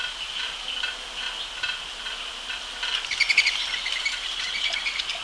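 Outdoor birdsong around a backyard feeder: a steady high-pitched hum with quiet chirps repeating evenly underneath, and a short burst of several bird calls about three and a half seconds in, with one more call just before the end.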